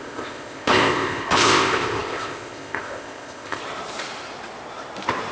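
A basketball bouncing hard on a tiled floor, twice in quick succession a little over half a second in, each bounce echoing in the hard, open hall. Lighter taps and scuffs follow.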